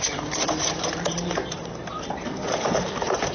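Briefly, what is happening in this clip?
Three-week-old white dove squabs preening and shifting in a straw nest: irregular soft rustling of feathers and straw with scattered small clicks.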